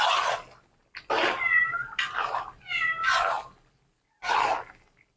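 An animal calling in a few short cries that bend in pitch, with brief hissing bursts in between.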